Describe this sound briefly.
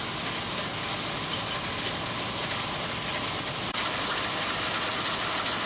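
Bizon Super Z056 combine harvester threshing rapeseed: its SW-680 diesel engine and the threshing and header drives running steadily under load.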